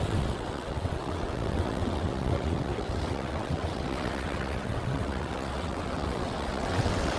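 Sea waves breaking and washing against rocks along a rocky shoreline, a continuous rush of surf that swells a little near the end, with wind buffeting the microphone.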